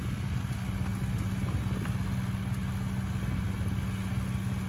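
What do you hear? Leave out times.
John Deere tractor's diesel engine running steadily while pulling a muck spreader across a field, with occasional knocks and clatter from the spreader as its beaters throw out muck.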